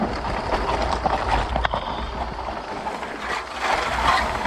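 Off-road handcycle rolling down a rutted dirt trail: knobby tyres crunching over dirt and stones, with the frame and suspension clicking and rattling over the bumps, a steady low rumble underneath and a sharper tick about two seconds in.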